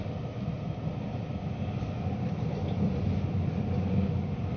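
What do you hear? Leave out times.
Inside a Kawasaki Nippon Sharyo C751B metro car pulling out of a station and running at speed: a steady, loud rumble of wheels on rail. Over it is the traction motor noise, which sounds echoey in this car.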